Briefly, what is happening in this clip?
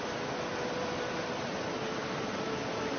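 Waterfall: water pouring and splashing in a steady, unbroken rush.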